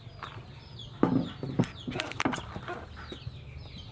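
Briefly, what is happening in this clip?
Domestic chickens clucking and calling over and over, mixed with irregular sharp snaps and knocks as a banana blossom's bracts are peeled and cut with a cleaver on a wooden block.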